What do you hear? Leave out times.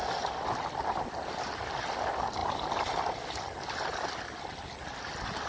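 Wind blowing across the microphone and wind-driven chop splashing against the hull of a kayak moving through it.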